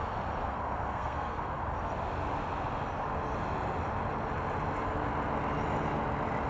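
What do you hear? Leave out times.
Wind buffeting the microphone in a steady rumble.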